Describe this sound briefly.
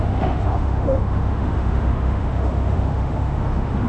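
City street ambience.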